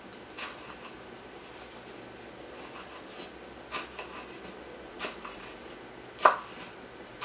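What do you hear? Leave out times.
Chef's knife slicing a red bell pepper into strips on a wooden cutting board: single, unhurried cuts, each ending in a knock of the blade on the board.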